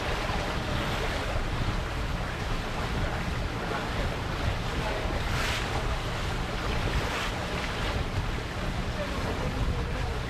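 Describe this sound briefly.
Wind buffeting the microphone over the steady rush of water along a sailboat's hull while under way.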